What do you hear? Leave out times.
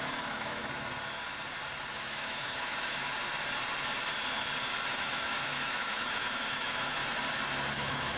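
Cordless drill running steadily with a high whine as its bit bores slowly into glazed ceramic wall tile.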